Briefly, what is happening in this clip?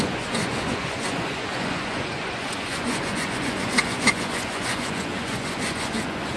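Fir branches rustling and rubbing as a felled Christmas tree is handled at the trunk, with a few sharp twig snaps.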